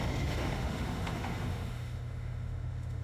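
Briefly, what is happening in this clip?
A vehicle passing by.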